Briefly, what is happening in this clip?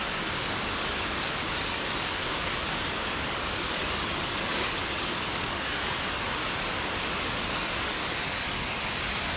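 Steady, even roar of the Stuibenfall waterfall's falling water, with a couple of sharp clicks.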